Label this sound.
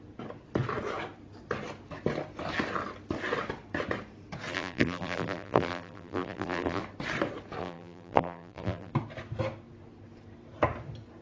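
mixing bowl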